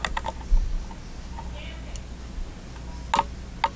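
Small metallic clicks of a lock pick and tension wrench moving in the keyway of a Corbin Russwin Emhart mortise cylinder: a few light ticks in the first second, then one sharp click and a smaller one near the end.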